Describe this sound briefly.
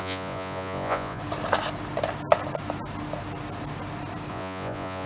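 Shiba Inu nibbling and mouthing a cardboard plastic-wrap tube: scattered small clicks and scrapes over a steady high hiss.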